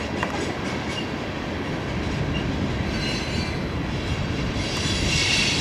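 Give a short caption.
Loaded coal hopper cars rolling past on steel wheels.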